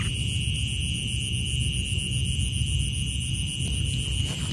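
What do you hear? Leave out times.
Night insects, likely crickets, keeping up one steady high-pitched trill without a break.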